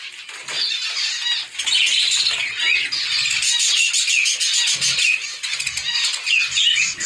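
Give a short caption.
A colony of zebra finches calling all at once: many short calls overlapping without a break, with wings fluttering now and then.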